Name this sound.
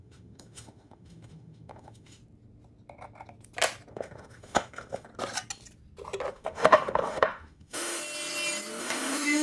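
woodworking tools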